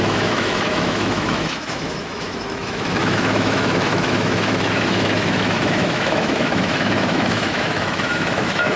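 Drum wood chipper running and chipping wood, a loud steady mechanical din with a low hum, as chips stream off its discharge conveyor. The noise eases briefly about one and a half seconds in, then picks up again.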